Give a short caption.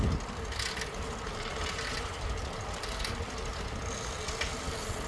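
Bicycle being ridden along a paved bike path: a steady low rumble of tyres and wind on the microphone.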